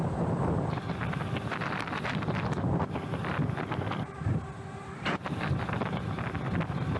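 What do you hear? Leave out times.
Wind buffeting the microphone of a camera on a moving e-bike.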